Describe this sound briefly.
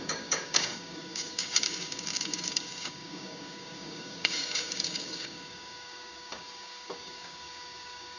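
Steel pieces being handled in a container workshop.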